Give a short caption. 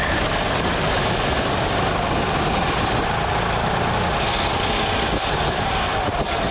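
Sodi hire go-kart running at speed, heard from on board. Its motor tone drifts up and down with the driving, over steady wind noise on the microphone.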